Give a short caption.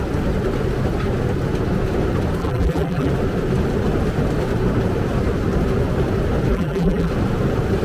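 Heavy rain falling steadily on the car's roof and the ground outside, a constant downpour heard from inside the parked vehicle.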